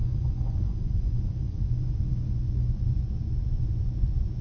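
Steady low rumble of background noise with a faint, thin high whine running through it.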